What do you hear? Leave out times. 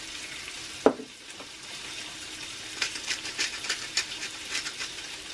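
Bacon sizzling in a cast iron skillet, with frequent crackling pops of spitting grease.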